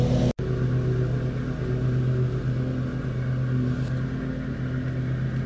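G scale model diesel locomotive running with a steady low hum and a fast, even pulsing. The sound cuts out for an instant just under half a second in.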